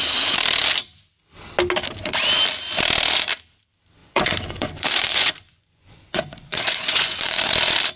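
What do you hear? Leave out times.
Milwaukee cordless impact wrench running lug nuts onto the wheel studs in about eight short bursts, one nut after another, with short pauses between. Many bursts open with a rising whine as the motor spins up.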